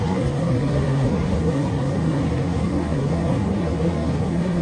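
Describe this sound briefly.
KiHa 40 diesel railcar's N-DMF13HZI six-cylinder diesel engine running steadily under load, heard from inside the car over the train's running rumble.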